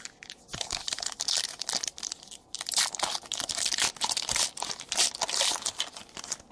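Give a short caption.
Trading card pack wrapper being torn open and crinkled by hand.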